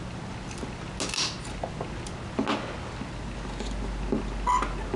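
A plastic pry tool levering the battery out of an iPhone 4S: three sharp clicks and crackles as the battery comes free, the loudest about one and a half seconds in.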